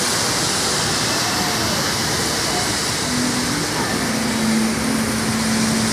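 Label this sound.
ambience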